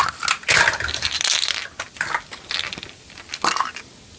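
Hands rummaging among hollow plastic surprise eggs: irregular plastic rustling and crinkling, with a single sharp click about three and a half seconds in as a capsule snaps open.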